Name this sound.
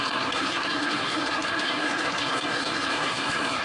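water tap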